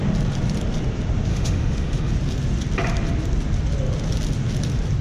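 Rapid light clicking of a MoYu AoShi WR M 6x6 speedcube being turned, with one sharper click about three seconds in, over the steady low rumble of a large, busy hall.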